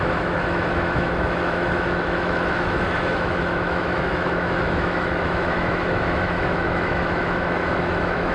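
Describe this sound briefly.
Kymco scooter riding along a road: the engine runs with a steady whine over road and wind noise on the microphone.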